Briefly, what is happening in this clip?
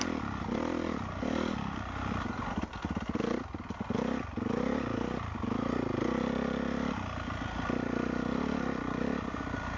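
Honda CRF450R's single-cylinder four-stroke engine running hard as the dirt bike is ridden.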